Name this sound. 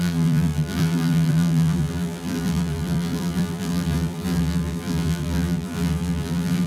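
car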